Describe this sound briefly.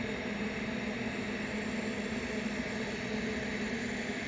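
TIG welding arc on 316 stainless steel, a steady hiss over a low hum, as filler wire is pushed in to fill a drilled hole.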